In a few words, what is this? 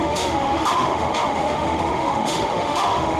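pile driver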